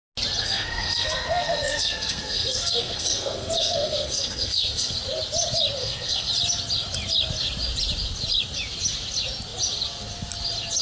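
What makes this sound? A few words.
birds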